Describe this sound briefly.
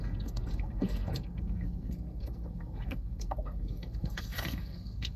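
A person gulping water from a plastic bottle, swallowing again and again with small wet mouth clicks, over a low steady hum.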